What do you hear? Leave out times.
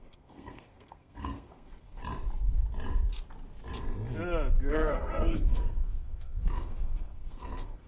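Jersey cow calling to her newborn calf: three short low calls with a wavering pitch.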